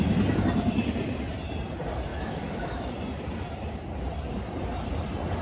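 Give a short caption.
Double-stack intermodal freight train passing close by: steady rumble and clatter of steel wheels on the rails as the container well cars roll past.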